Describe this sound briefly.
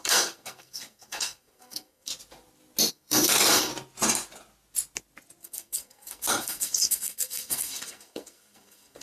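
Steel grooming scissors snipping through a schnauzer's leg hair in quick runs of short, crisp cuts, with pauses between runs.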